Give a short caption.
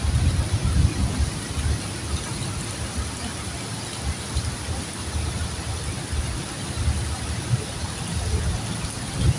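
Heavy rain falling steadily on trees and surfaces, an even hiss, with irregular low rumbling underneath.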